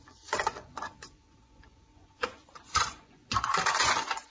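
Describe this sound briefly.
Irregular taps, knocks and clattering of a toddler's hands slapping a windowsill and a plastic toy farmhouse, in short scattered bursts.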